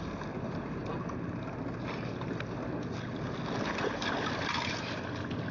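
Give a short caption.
Steady hum of the fishing kayak's motor, with water washing against the hull and wind on the microphone.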